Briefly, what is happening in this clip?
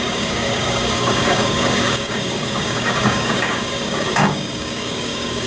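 Drill press running steadily while its bit drills into an aluminum casting, cutting an undersize hole ahead of a 3/16-inch reamer. There are a few brief clicks.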